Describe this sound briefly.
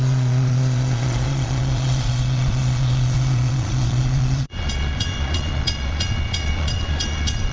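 Diesel engine of a slow-moving rail work train running steadily as its flatcars roll through a grade crossing.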